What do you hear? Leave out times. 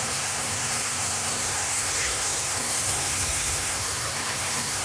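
Water spraying steadily from a brush-type pet shower head onto a tiled floor, a constant hiss with a steady low hum underneath.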